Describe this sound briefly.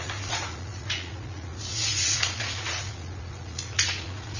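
Paper pages of a spiral-bound notebook being turned and handled, in several brief rustles and swishes. A steady low hum runs underneath.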